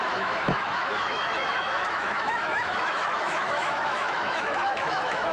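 Sitcom studio audience laughing, a steady wash of many people's laughter that holds without a break.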